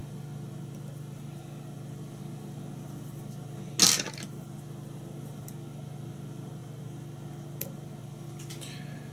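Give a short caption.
Steady low hum.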